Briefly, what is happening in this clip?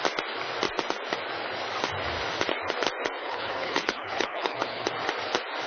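A fireworks display: a dense, continuous crackling of many small bursts all through, with a few low thumps in among them.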